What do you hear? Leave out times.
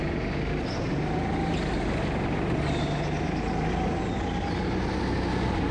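Go-kart engine running hard, heard from the driver's seat, its pitch slowly rising and falling with speed.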